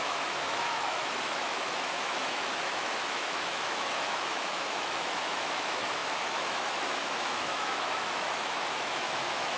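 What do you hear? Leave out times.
Steady, loud rushing of the thin sheet of water pumped up the padded slope of an artificial surf-wave ride, unbroken throughout.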